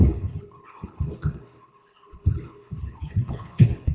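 Typing on a computer keyboard: short runs of keystroke clicks with brief pauses between them, the longest pause about halfway through.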